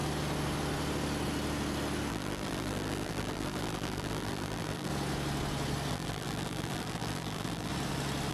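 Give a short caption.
A steady motor drone with a low hum and several held tones.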